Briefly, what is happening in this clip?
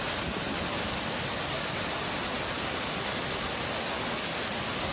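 Rushing water of a river at a waterfall, a steady, unbroken rush.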